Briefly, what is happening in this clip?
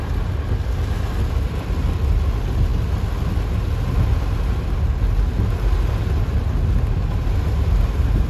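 Heavy rain falling on a car, heard from inside the cabin over a steady low rumble from the moving car.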